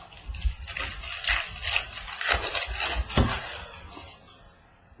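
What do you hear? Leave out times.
Baseball trading cards and a pack wrapper being handled: crinkling and rustling as a pack is opened and its cards shuffled.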